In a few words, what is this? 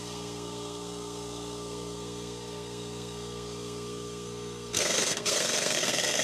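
air hammer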